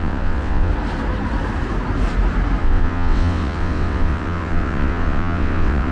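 Steady road traffic noise of a busy city street: a continuous low rumble of passing cars and vans.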